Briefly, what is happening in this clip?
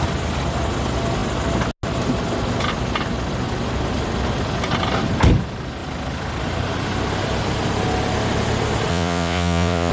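A car engine running steadily as the sedan pulls up and waits.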